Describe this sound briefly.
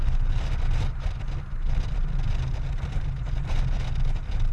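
Honda Gold Wing GL1800 motorcycle riding at steady town speed: its engine and road noise under a loud, steady low rumble of wind on the microphone.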